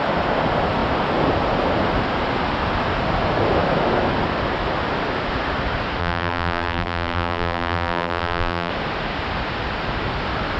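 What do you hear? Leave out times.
Pacific Ocean surf breaking and washing up a flat sandy beach, a steady rush that swells up a few times, with wind rumbling on the microphone.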